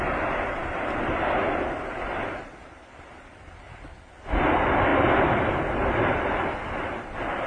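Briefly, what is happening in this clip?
La Palma volcano erupting: a loud, continuous rushing roar from the vent.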